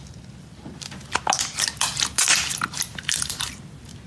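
Clear jelly slime with Fimo slices mixed in, squeezed and kneaded by hand, giving a run of sharp wet clicks and pops that starts about a second in.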